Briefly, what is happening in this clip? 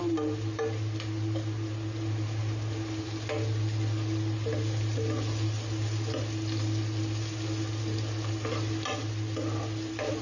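Chicken feet browning in a frying pan, sizzling steadily while a utensil stirs them and clicks irregularly against the pan, over a steady low hum.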